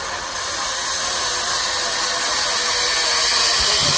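Zip-line trolley running down the steel cable: a steady hissing whine that grows louder as the rider approaches.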